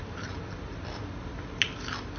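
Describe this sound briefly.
Raw sweet mini bell pepper being bitten and chewed, with irregular crisp crunches.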